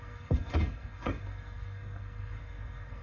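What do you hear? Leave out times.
Metal door being tried by hand, giving a handful of sharp knocks and rattles in its frame.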